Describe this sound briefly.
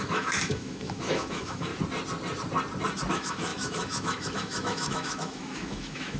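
Lottery scratch-off ticket being scratched with a small metal tool.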